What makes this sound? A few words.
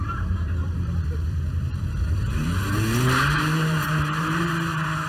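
car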